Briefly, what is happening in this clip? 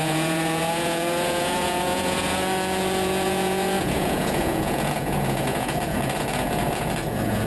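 Mitsubishi Lancer Evolution rally car's turbocharged four-cylinder engine at full throttle, heard inside the cabin: the revs climb again and again, dropping back at each of several upshifts.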